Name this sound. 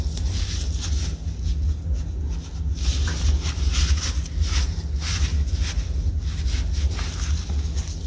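paper towel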